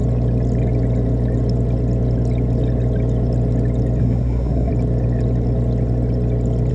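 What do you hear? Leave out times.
The inside of a running aquarium heard underwater through a sealed camera housing: a steady low hum with an even rush of circulating water and bubbles.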